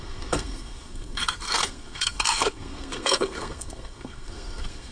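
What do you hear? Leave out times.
A few faint clicks.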